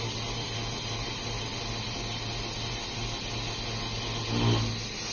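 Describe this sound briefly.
CNC vertical machining centre milling under flood coolant, with the spindle at about 3300 rpm: a steady machine hum under a constant hiss of coolant spray.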